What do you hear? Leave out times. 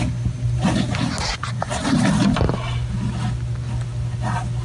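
Savannah monitor shaking and thrashing a mouse in its jaws on loose bark substrate: irregular thumps and scratchy scrapes, over a steady low hum.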